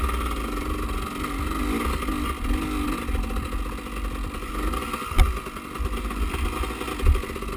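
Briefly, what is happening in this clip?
Enduro dirt bike engine heard from a camera mounted on the bike, its revs rising and falling over the trail, with a heavy low rumble and a few sharp knocks from the bumps.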